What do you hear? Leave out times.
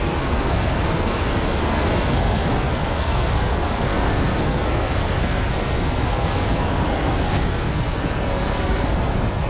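Steady, deep rushing wind and road noise from a car driving, with no distinct events.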